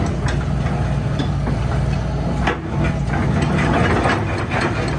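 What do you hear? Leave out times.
Hitachi ZX200-3 hydraulic excavator working: its four-cylinder Isuzu diesel runs under load while the boom and bucket move, with the steel crawler tracks clattering as it travels.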